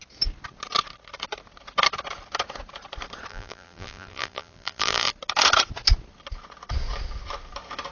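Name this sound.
metal tray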